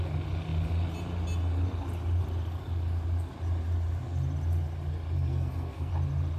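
Diesel locomotive of a stopped commuter train idling: a steady low engine drone.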